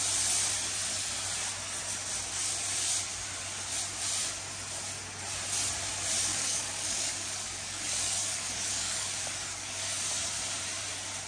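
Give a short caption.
Pressure-washer lance spraying cleaning foam onto a truck's wheel and cab.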